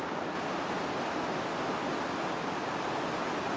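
Rushing mountain torrent running high in white-water rapids after a day of rain, a steady, unbroken roar of water.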